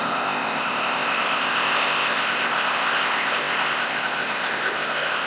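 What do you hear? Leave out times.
Steady engine and road noise inside a car driving slowly.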